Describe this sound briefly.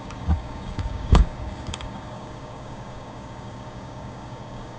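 Scattered clicks and knocks from handling a Rayovac Sportsman LED flashlight in the hand.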